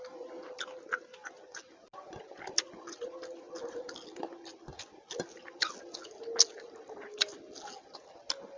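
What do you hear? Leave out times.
Close-miked eating: a person chewing mouthfuls of rice and fish curry eaten by hand, with wet smacking clicks throughout.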